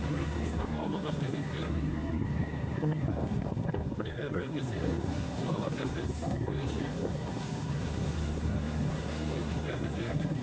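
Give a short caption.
Steady drone of a small ship's twin 540 hp Yuchai marine diesel engines under way, with wind buffeting the microphone.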